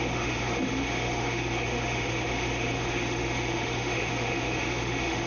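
Steady low electrical hum from a powered-up Admiral 24C16 vintage tube television. The set's sound channel is not working, so no programme audio is heard.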